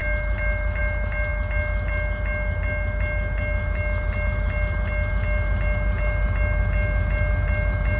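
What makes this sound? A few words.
level crossing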